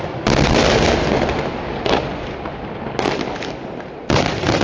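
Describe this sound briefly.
Daytime fireworks going off in rapid volleys of loud bangs and crackling reports.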